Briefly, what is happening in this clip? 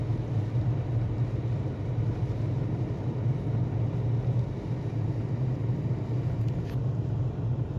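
Volkswagen Golf IV driving on a snow-covered road, heard inside the cabin: a steady low drone of engine and road noise.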